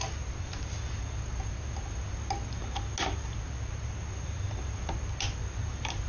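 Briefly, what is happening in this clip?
Small snips cutting and clicking at the car grille's mesh: a scattered series of sharp clicks.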